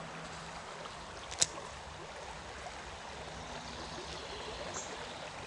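Creek water running steadily over rocks. A single sharp click about a second in.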